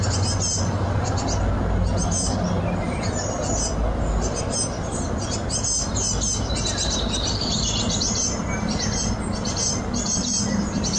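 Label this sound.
bird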